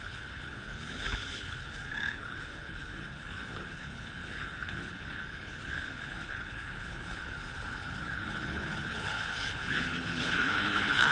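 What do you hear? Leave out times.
A massed pack of enduro dirt bikes riding past, their engines blending into a steady buzzing drone.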